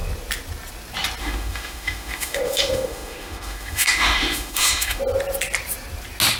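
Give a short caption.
Plastic action-camera mount parts handled and set down on a desk: scattered light clicks and knocks.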